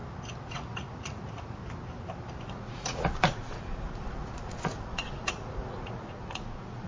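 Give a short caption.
Scattered light clicks and taps of an e-bike's handlebar stem and its parts being handled and fitted.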